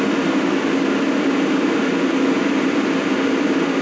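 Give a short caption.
Forced-air propane shop heater's blower fan running steadily, an even rushing hum.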